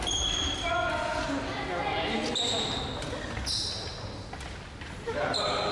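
Rubber dodgeballs bouncing and knocking on a wooden gym floor, with short high-pitched sneaker squeaks several times and players' voices, echoing in a large hall.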